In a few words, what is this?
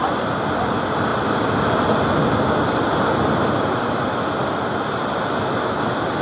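ocean waves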